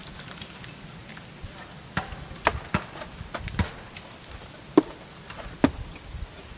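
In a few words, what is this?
hatchet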